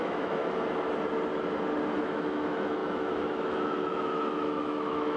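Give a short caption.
Station platform sound of electric trains standing at the platform: a steady noisy rumble with a low electrical hum of several held tones.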